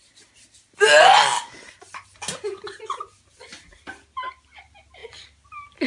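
A boy's short, loud, wheezy burst of laughter about a second in, followed by quiet scattered clicks and rustles of handling.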